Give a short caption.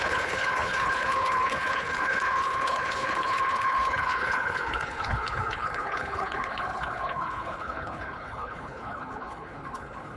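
Koshien Stadium's game-end siren.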